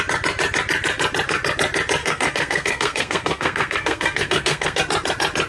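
Fishing boat's engine running with a fast, even knocking, about eight to nine knocks a second over a steady low rumble, stopping abruptly near the end.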